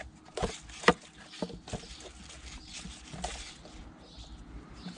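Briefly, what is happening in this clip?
Paper towel rubbing and scraping over a plastic car air filter housing, with irregular clicks and knocks as the plastic box and intake hose are handled.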